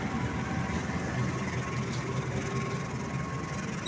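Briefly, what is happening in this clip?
Diesel-electric locomotive and passenger carriages passing close by, with the engine running and the wheels clattering over the rails.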